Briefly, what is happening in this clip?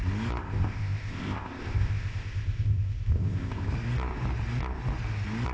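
SEAT León Cupra's turbocharged 2.0-litre four-cylinder engine heard loud at the exhaust tip, revved several times, its pitch rising and falling with each blip.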